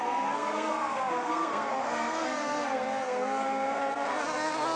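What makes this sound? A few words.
speedboat engine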